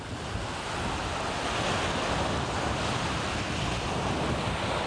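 Small Atlantic waves breaking and washing up a sandy beach in a steady surf hiss. Wind buffets the microphone with a low rumble.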